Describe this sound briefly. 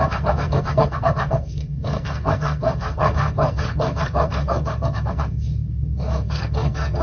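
A coin scraping the scratch-off coating of a lottery ticket on a wooden desk, in rapid back-and-forth strokes.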